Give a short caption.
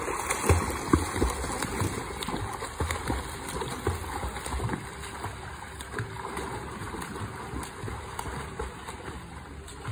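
A child splashing through pool water while swimming.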